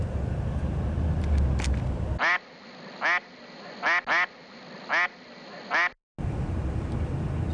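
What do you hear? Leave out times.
Steady low rumble of road and engine noise inside a moving coach.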